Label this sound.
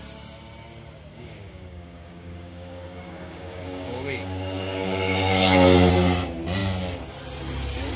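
car engine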